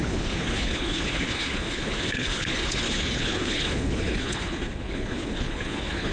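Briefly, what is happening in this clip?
Wind rushing over the camera microphone in flight under a tandem paraglider, a steady low rush that swells and eases.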